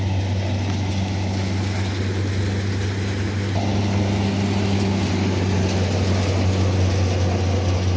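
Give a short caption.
A just-started engine running at a steady speed: a deep, even hum.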